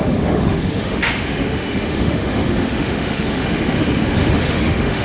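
Airbus A380 jet airliner's four engines rumbling steadily and loudly as the aircraft moves along the ground, with one sharp click about a second in.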